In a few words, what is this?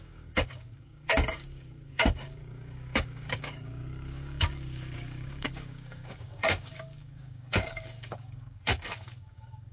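pickaxe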